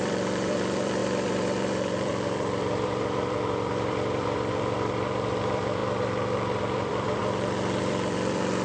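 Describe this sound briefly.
Pickup truck engines revving hard as the trucks pull against each other in a tug-of-war.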